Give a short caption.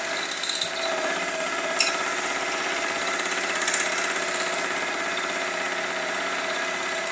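Milling machine spindle running steadily while a twist drill bores the way-rod hole through a small metal bracket casting.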